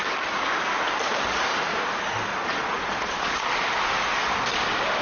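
Ice hockey play: a steady scraping hiss of skates on the ice, broken by a few sharp clacks of sticks and puck, the loudest about three and a half seconds in.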